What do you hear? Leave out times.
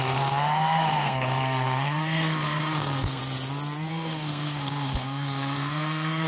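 RedMax 26cc Max Torque two-stroke string trimmer running at high throttle while cutting thick grass and weeds.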